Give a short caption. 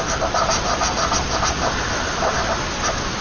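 A cotton bud rubbed and rolled over a wet decal on a plastic model tank hull.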